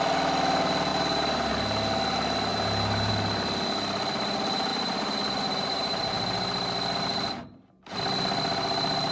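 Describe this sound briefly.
Electric drill motor running at a steady speed while boring holes through metal, with a constant high whine.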